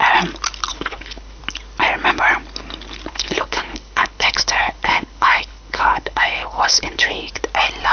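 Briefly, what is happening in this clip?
Close-miked gum chewing: many quick, wet mouth clicks and smacks, mixed with soft whispered talk.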